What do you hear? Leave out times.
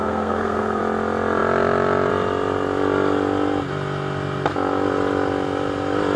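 Sport motorcycle engine heard from the rider's seat, climbing in pitch under throttle and dropping back sharply several times as the rider shifts or eases off.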